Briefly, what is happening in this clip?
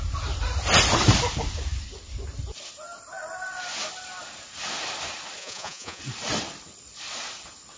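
Scattered sharp knocks of a hammer and machete working wooden planks, with chickens clucking and calling now and then.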